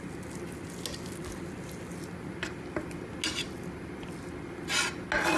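Slotted metal fish spatula tapping and scraping on a wooden cutting board while smashing a boiled egg: a few light taps, a sharper clack about three and a half seconds in, and the loudest clack with a brief scrape after five seconds in.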